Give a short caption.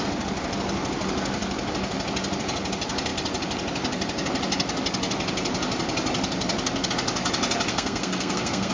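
A vehicle engine running steadily with a rapid, even knocking rattle.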